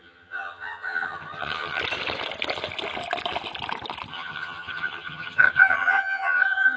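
Coconut water from a freshly opened young coconut splashing into a plastic pitcher. About five and a half seconds in, a rooster crows loudly for about two seconds, drowning it out.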